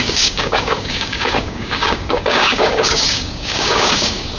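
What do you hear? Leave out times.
A sip of bourbon from a tulip-shaped nosing glass, held and worked around the mouth while tasting: a string of soft, irregular wet mouth clicks and lip smacks.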